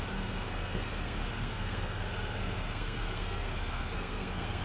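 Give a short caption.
Small sailboat's motor running steadily at low speed, a continuous drone.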